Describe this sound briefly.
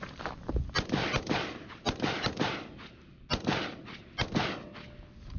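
Rifle shots on an open range.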